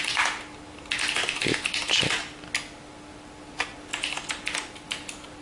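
Typing on a computer keyboard: several short bursts of quick keystrokes separated by brief pauses.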